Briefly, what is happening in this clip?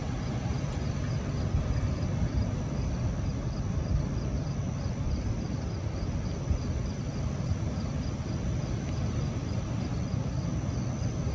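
Night insects chirping in a steady, even rhythm over a constant low outdoor rumble.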